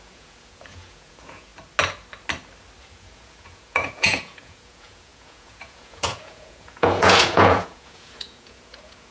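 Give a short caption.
Scattered metal clinks and knocks of a hand tool against a Prestolite starter motor's solenoid during bench work.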